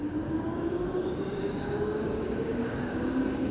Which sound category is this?
Soundscapes > Urban